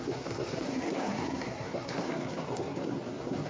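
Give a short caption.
Water lapping and trickling steadily at the shoreline, with a few faint clicks of fishing tackle being handled as a lure is clipped onto a snap.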